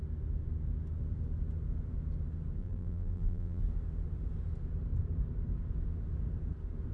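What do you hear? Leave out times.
Car driving at a steady pace, heard from inside the cabin: a continuous low rumble of engine and road noise.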